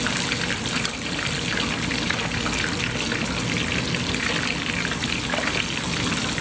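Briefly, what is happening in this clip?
Whole snapper deep-frying in hot oil: a steady, dense sizzle full of small crackles and pops.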